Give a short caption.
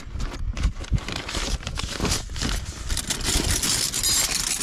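Irregular rattling, clattering and scraping as kitchen gear and food are handled and set out.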